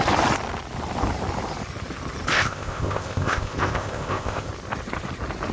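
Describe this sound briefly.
Strong wind buffeting the microphone over waves breaking and washing against a rocky shore.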